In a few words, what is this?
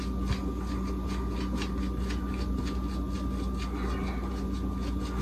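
safety razor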